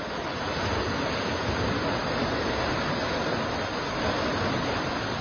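River in high snowmelt flood, fast brown water rushing steadily under a footbridge.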